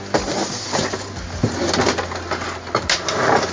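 Handling noise of laptops being picked up and moved: a few scattered clicks and knocks, the sharpest about three seconds in and another just before the end, over a steady low hum.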